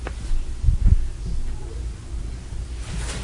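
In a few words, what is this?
thuds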